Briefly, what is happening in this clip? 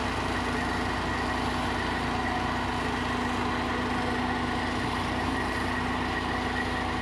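Fire truck's diesel engine running steadily at idle, a constant hum with a low rumble.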